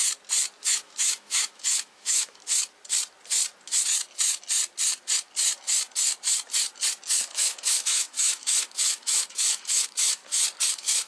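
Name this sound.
spray can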